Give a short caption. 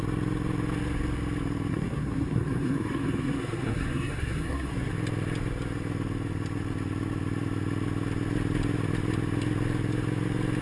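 Motorcycle engine running under way as the bike is ridden.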